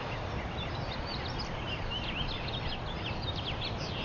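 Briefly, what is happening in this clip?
Many small birds chirping in quick, short calls over a steady rushing background noise.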